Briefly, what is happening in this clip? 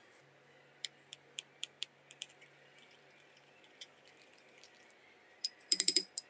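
A wire whisk beating egg yolks in a glass bowl, its wires clicking against the glass in scattered light taps.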